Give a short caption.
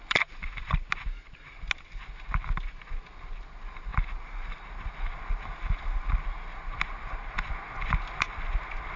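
Mountain bike ridden fast over a dirt singletrack, heard from a camera mounted on the bike or rider: a steady rush of tyre and wind noise, with frequent sharp clicks and clatters as the bike rattles over bumps.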